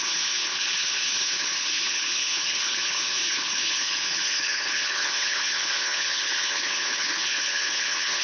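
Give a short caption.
Small electric angle grinder running steadily, fitted with a homemade paper cutting disc that is pressed against a plastic motorcycle helmet shell. It gives a constant high whine with no change in speed.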